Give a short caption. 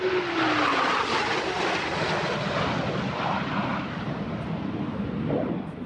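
Blue Angels F/A-18 Hornet jets flying past in formation with a continuous jet roar.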